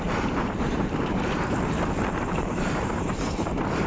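Steady rush of wind over the microphone of a camera riding on a moving road bike.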